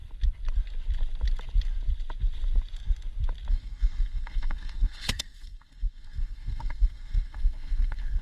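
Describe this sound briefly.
Mountain bike rattling and bumping over a rough dirt singletrack at speed.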